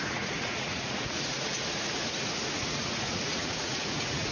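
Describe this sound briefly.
Floodwater rushing along a street, a steady full hiss with some low rumble.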